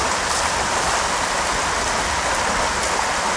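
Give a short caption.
Steady rush of flowing river water, an even noise with a low rumble beneath it.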